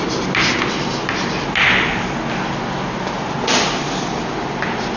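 Chalk on a blackboard as a word is written: several short, sharp taps and strokes, the loudest about two seconds in.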